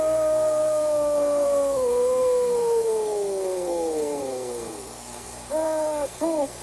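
A TV commentator's long drawn-out goal call, one held note that slowly falls in pitch and fades about five seconds in, marking a goal from a penalty kick. He then goes on talking in quick bursts.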